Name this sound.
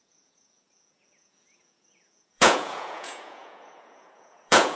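pistol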